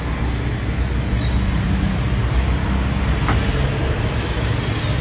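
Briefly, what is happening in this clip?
Steady low rumble of road traffic, with a faint light click or two of metal.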